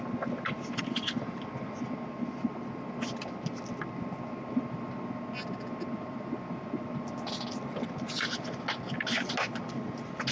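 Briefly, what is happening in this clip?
Paper pages of a glossy booklet being handled and turned: scattered rustles, crinkles and small clicks.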